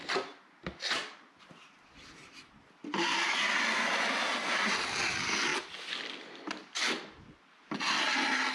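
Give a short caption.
Steel drywall taping knife scraping wet joint compound across a drywall corner as a thin finishing coat goes on: a few short scrapes.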